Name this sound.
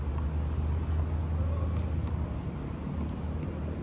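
traffic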